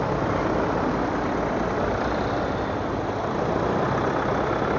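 Engines of several vintage tractors running steadily as they drive past one after another at close range.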